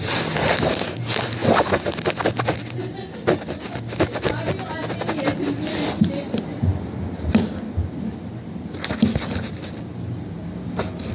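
Hands working a keypad circuit board loose from an induction cooker's plastic housing: scraping, rustling and small clicks of board and plastic, with two sharper clicks past the middle.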